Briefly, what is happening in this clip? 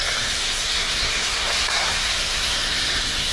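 Sparkling water poured in a thin stream into a glass of ice, a steady hissing fizz of carbonation.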